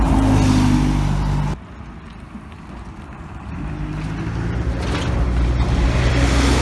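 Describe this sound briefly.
Clips of road vehicles cut together.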